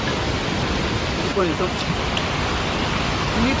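Steady, loud rushing of fast-flowing stream water, an even noise throughout, with a couple of short spoken words over it.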